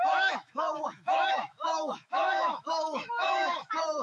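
A group of people chanting short shouted calls together in a steady rhythm, about two a second, each call dropping in pitch at its end.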